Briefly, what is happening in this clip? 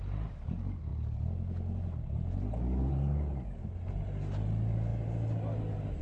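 An off-road 4x4's engine revving up and down over and over under load as it works through a dirt course.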